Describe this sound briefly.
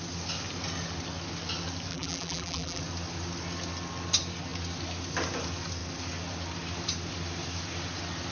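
River prawns sizzling as they shallow-fry in oil in a steel kadai, with a metal spatula clicking and scraping against the pan a few times as they are turned. A steady low hum runs underneath.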